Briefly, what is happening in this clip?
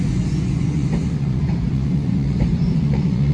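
Chiltern Mark 3 coaches rolling slowly past, with a low diesel engine drone from the Class 68 locomotive propelling at the rear, its Caterpillar V16 growing steadily louder as it approaches.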